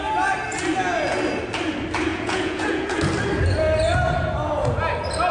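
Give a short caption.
Indoor volleyball rally in a gymnasium: players and onlookers shouting and calling throughout, with the dull thuds of the ball being hit and bouncing on the hardwood floor.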